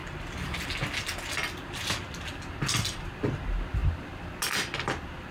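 A scattered series of light clicks, taps and knocks from small objects being handled, with one sharper click about three-quarters of the way through.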